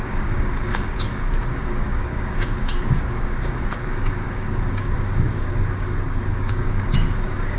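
Carving knife slicing into a basswood block by hand: irregular small crisp snicks and clicks as thin chips are pared off, with two sharper cuts close together near the end.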